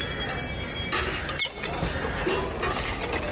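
Stainless steel plates and utensils clinking and clattering as they are handled, with a few sharp strikes spread through and one brief ringing clink near the middle, over steady background noise.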